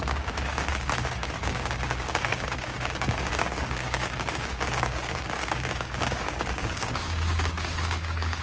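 Rain pattering on the fabric of a tent, heard from inside: a faint, dense, steady crackle of drops, with a low hum underneath.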